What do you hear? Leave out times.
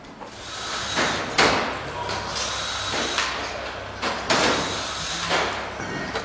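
Engine assembly workshop sounds: a steady low hum, with about eight sharp knocks and clanks of tools and metal parts being handled.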